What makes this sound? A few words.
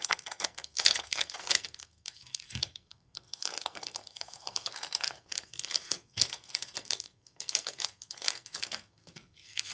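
candy wrapper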